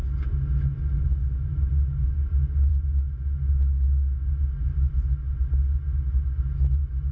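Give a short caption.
Steady, loud low rumble in the cockpit of a Boeing 777-200 as the airliner rolls along the runway during landing.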